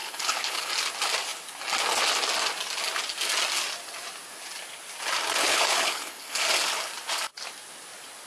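Plastic sheeting crinkling and rustling in several irregular bursts as it is handled and pulled over a large barrel, stopping abruptly near the end.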